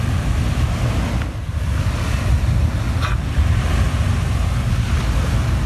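Wind buffeting the microphone in a steady low rumble over the hiss of sea surf, with a couple of faint knife strokes on a plastic cutting board.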